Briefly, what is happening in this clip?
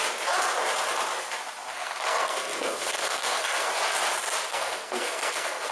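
Inflated latex modelling balloon rubbing and squeaking under the hands as it is bent and twisted into a four-finger loop.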